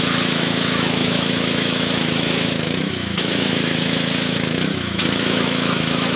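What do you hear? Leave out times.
Honda-engined gas pressure washer running steadily, with water hissing from the spray wand.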